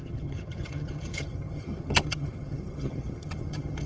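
Steady wind buffeting the microphone, with a few light clicks and one sharper click a little past halfway through.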